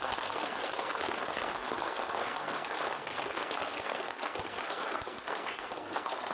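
Audience applauding: many hands clapping steadily, easing off near the end.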